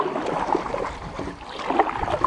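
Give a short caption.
Canoe paddle strokes in a shallow river, water gurgling and trickling around the blade and hull in short bubbly spurts.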